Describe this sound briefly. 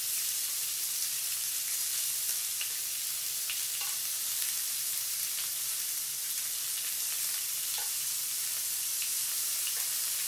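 Pieces of beef, pork and vegetables sizzling on a tabletop grill plate, a steady hiss, with a few light clicks along the way.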